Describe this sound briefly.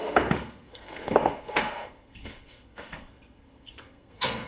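Food containers and items being handled and set down in a fridge: irregular knocks, clicks and rustling, with a few brief squeaks.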